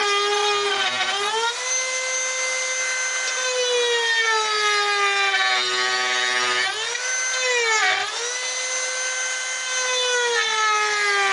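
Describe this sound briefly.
High-speed rotary carving tool cutting grooves in wood. Its motor whine repeatedly drops in pitch as the bit bites into the wood and rises back when it eases off, with a rough rasp of wood being cut during the loaded stretches.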